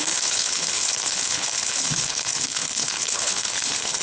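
Halibut fillet pan-frying in hot oil: a steady sizzle with fine, rapid crackling spatter.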